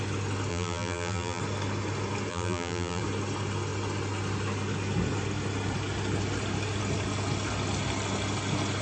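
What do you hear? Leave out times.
Siemens iQ300 front-loading washing machine filling and tumbling a load: water running and sloshing in the drum over a steady motor hum.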